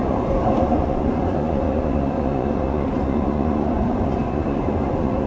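Dubai Metro train running, heard from inside the carriage: a steady rumble of wheels on the rails with a faint steady tone over it.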